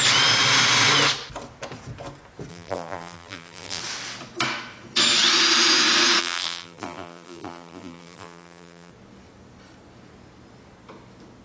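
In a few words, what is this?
cordless drill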